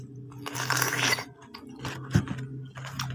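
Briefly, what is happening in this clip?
Close-up eating sounds: crunching bites and chewing of raw cucumber and fried instant noodles, with short clicks of a metal spoon against a glass plate.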